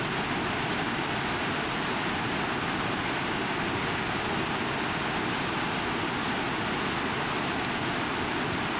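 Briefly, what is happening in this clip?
Cascada San Rafael, a 480-foot waterfall at full flow, its falling water making a steady, even rush that holds the same level throughout.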